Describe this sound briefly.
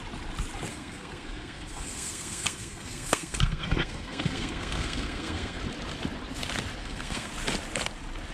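Small forest stream running and trickling steadily.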